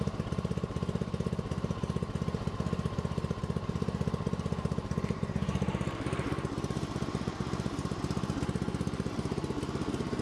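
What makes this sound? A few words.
lawn tractor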